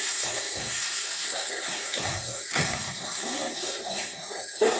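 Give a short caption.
Beef and green bell pepper stir fry sizzling in a wok with a steady hiss, stirred with a wooden spatula that scrapes and knocks against the pan several times.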